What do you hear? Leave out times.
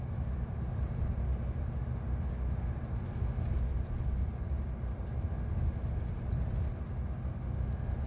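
Volvo B9TL bus's six-cylinder diesel engine heard from inside the passenger saloon, running with a steady low drone as the bus drives along.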